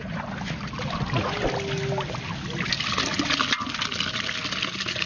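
Hundreds of small mola fish and water pouring out of a bamboo cage trap into a net-lined basket: a dense wet pattering and splashing that gets louder about three seconds in.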